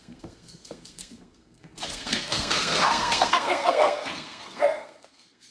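French bulldog barking and whining in fear, in a loud burst of about two and a half seconds starting about one and a half seconds in, then one short sharp cry about four and a half seconds in.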